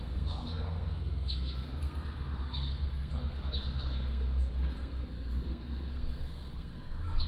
Small village streets, Small village mall, Birds singing
福建省 (Fujian), Mainland - Taiwan Border, 15 October 2014, ~09:00